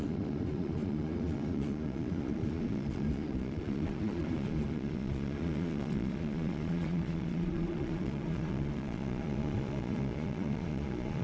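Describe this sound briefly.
Jet airliner touching down and rolling out along the runway, heard from inside the passenger cabin: a loud, steady rumble of engines and wheels on the runway.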